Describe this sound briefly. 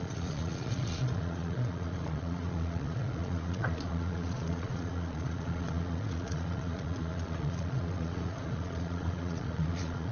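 Hamburger steak patties frying in a nonstick pan: a steady sizzle with scattered small pops and spatula clicks over a constant low hum.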